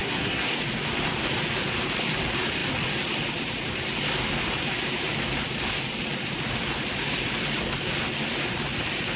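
Heavy wind-driven rain from a severe thunderstorm beating on a car's windshield and body, heard from inside the car as a steady, loud hiss.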